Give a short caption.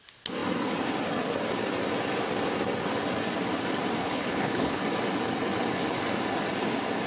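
A click.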